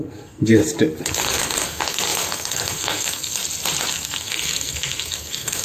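Curry leaves frying in hot coconut oil in a nonstick pan. The crackling and sizzling set in suddenly just over half a second in and keep going.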